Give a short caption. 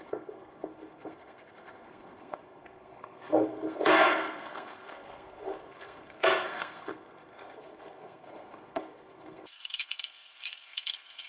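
A small hand brush scrubbing stripper-softened paint and sealer off a cast iron vise body: quiet strokes.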